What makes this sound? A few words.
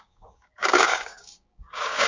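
coin hopper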